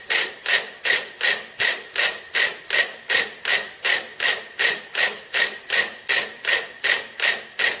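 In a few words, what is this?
metronome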